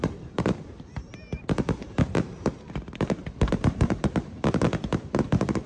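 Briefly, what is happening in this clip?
Fireworks display: aerial shells going off in a rapid, near-continuous run of bangs.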